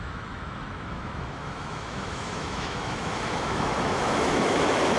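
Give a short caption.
A train passing.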